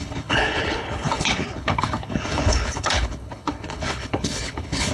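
Hard plastic air filter housing of a 2009 Ford Taurus being pushed and worked back into place by hand: rustling with a few sharp plastic clicks and knocks as the housing is seated on its alignment pins.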